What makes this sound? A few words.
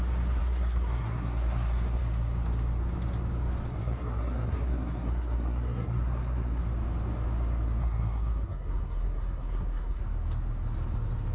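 truck engine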